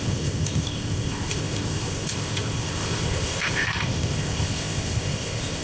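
A fishing pole being handled and laid onto its rod rest: a few sharp clicks and taps, the loudest a pair close together about four seconds in, over a low steady rumble.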